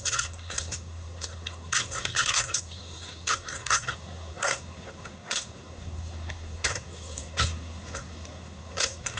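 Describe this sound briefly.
Irregular sharp clicks and clacks of a First Gear model rear-loader garbage truck being handled, as small plastic toy carts are hooked onto its rear tipper and knocked against it. A steady low hum runs underneath.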